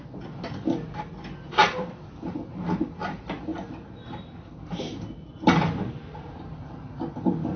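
Handling clicks and knocks of wire connectors being pushed back onto terminals inside a microwave oven, with two sharper clicks, about two seconds in and near six seconds.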